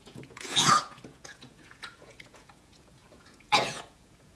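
A boy coughing twice in short bursts, about a second in and again near the end, with a few faint clicks between.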